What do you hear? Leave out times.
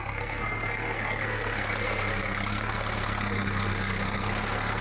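Mahindra Arjun tractor's diesel engine running as it drives close past, towing a loaded trolley.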